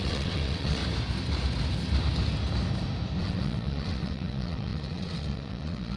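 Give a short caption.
Freight train of covered hopper cars rolling past.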